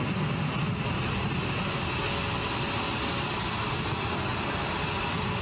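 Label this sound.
jet engine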